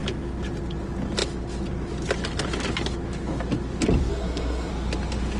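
Grocery bags being rummaged through inside a parked car: soft rustles and small knocks over a steady low hum in the cabin, with one sharp thump about four seconds in.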